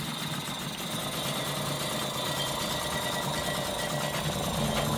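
Small outboard motor on a wooden river longboat, running steadily at low speed with an even, rapid beat.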